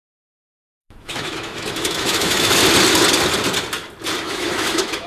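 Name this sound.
roller shutter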